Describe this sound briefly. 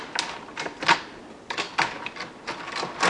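Bull elk raking its antlers through tree branches during the rut.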